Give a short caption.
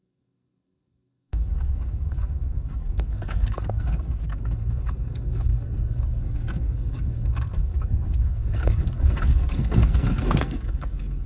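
Jeep Wrangler driving along a rough dirt trail: a steady low rumble with scattered knocks and rattles as it jolts over ruts and bumps.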